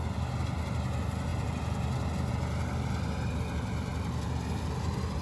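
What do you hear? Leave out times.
Massey Ferguson 241 tractor's diesel engine running steadily, with a higher machine whine above it that slowly wavers in pitch.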